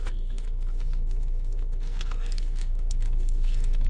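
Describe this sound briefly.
Sheets of paper rustling and crinkling as they are handled and leafed through, many short crackles, over a steady low hum inside a car cabin.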